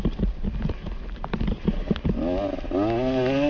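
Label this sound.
dirt bike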